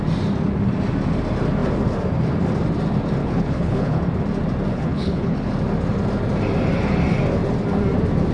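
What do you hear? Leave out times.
A passenger ferry's engine running with a steady low hum over wind and water noise as the boat comes in to dock.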